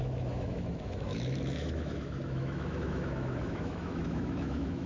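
Car engines running low and steady as cars pull away slowly one after another, a black Ford Mustang driving past close by.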